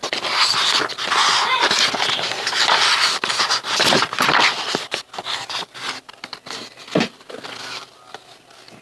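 Magazine pages being turned and handled: irregular paper rustling and sliding, with sharp crackles of the pages. It dies down for the last couple of seconds.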